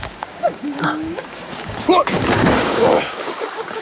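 Shallow stream water splashing and sloshing as a person wades through it, loudest from about two seconds in, with a short vocal grunt or two.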